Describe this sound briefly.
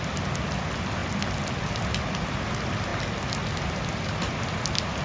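Steady rain falling on grass and puddled pavement.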